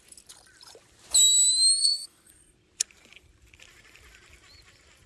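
A cast with a fishing reel: the spool whirs loudly for about a second as line pays out, its pitch rising slightly, followed by a single sharp click about three seconds in. A faint steady low hum runs underneath.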